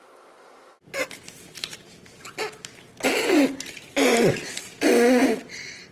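A toddler's voice making three short, silly vocal noises about a second apart, each falling in pitch, after a few faint taps.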